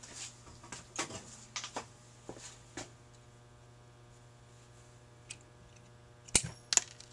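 Small metal clicks and taps of pliers and a small spring clip against a carburetor's choke linkage, with two sharp metallic clicks near the end.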